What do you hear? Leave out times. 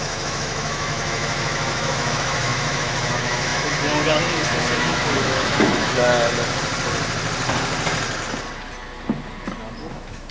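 Urban street traffic.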